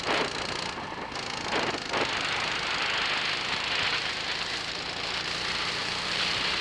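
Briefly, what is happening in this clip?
Birel N35 rental kart's engine running at speed on a track, its pitch and loudness rising and falling as the throttle opens and closes.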